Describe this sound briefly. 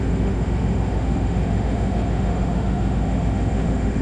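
Steady low hum of an idling engine.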